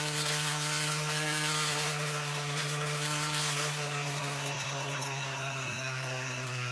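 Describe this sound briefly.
Motorcycle engine running at road speed over wind rush on the microphone.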